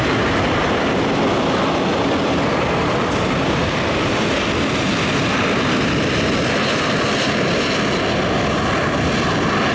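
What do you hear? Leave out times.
Airbus A330-200's Rolls-Royce Trent 700 jet engines at takeoff thrust through the takeoff roll and liftoff: a loud, steady roar carrying the ragged buzzsaw tone of fan blade tips running supersonic.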